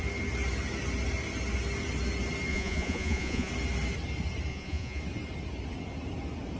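Steady low rumble of an airliner cabin in flight, with a thin steady high whine over it. Both change at a cut about two-thirds of the way through, after which the whine is gone and the rumble is a little quieter.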